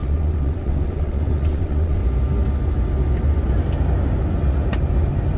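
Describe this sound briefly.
Airliner rolling along the runway, heard from inside the cabin: a steady low rumble of engines and wheels.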